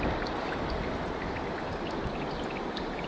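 Mineral spring water running in a thin flow over travertine: a steady rushing trickle with small splashes, with some wind on the microphone underneath.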